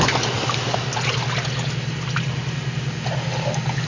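Water splashing and trickling, with a sharp splash at the very start and scattered small splashes after, over a steady low hum.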